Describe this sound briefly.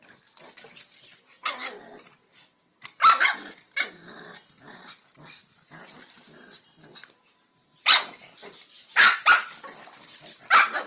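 Small dog growling and giving sharp barks.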